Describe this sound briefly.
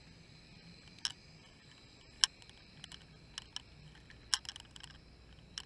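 Underwater recording of irregular sharp clicks and ticks, some single and some in quick clusters, over a faint steady high-pitched whine.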